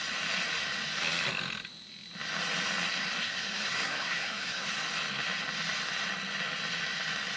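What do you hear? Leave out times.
Handheld wand milk frother whirring steadily in hot milk.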